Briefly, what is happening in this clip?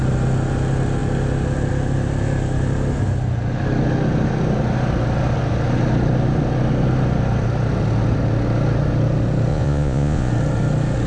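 ATV engine running while riding along a dirt trail, its pitch rising and falling with the throttle, over a steady rush of wind and tyre noise.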